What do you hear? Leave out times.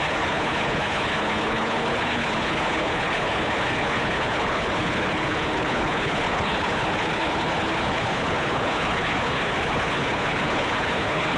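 Loud, steady wind rush on a moving motorcycle's onboard camera microphone, with the bike's engine faintly audible underneath, its pitch slowly rising and falling with the throttle.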